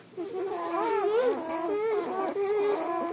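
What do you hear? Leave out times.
A litter of newborn Doberman pinscher puppies squeaking and whimpering, several thin, wavering cries overlapping almost continuously.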